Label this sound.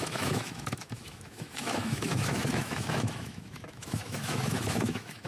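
fish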